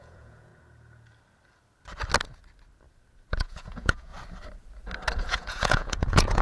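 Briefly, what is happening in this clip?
Handling noise from a small camera being picked up and moved about over gravel and ice: scraping, crackling and knocking against the microphone.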